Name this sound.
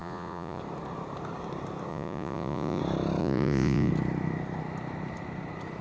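vehicle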